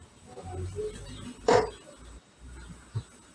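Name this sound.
dartboard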